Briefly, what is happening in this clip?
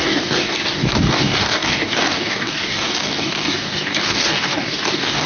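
Clear plastic zip bag crinkling and rustling as hands press and shift the soaked rice seed inside it.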